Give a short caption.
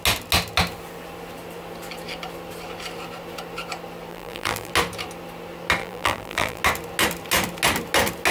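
Claw hammer striking a long steel punch, metal on metal, knocking apart a small electric pump motor clamped in a bench vise.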